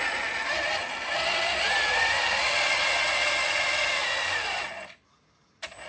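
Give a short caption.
Electric Traxxas Slash RC truck running on a roller run table: its motor whines and its tires spin the steel rollers.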